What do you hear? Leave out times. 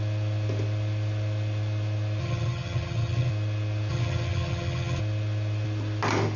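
Steady electrical mains hum, with a few light clicks over it.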